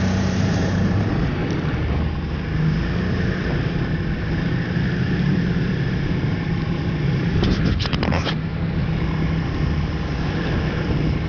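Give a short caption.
Snowmobile engine running under way, heard from the rider's seat, its pitch rising and falling as the throttle changes, with a brief knock late on.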